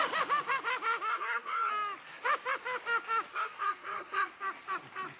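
A man's long, high-pitched fit of laughter in quick rhythmic pulses, about four or five a second, stretched twice into a long strained note, once about one and a half seconds in and again at the end.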